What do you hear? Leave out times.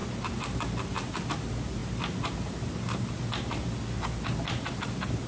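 Felting needle stabbing white wool into felt on a foam pad.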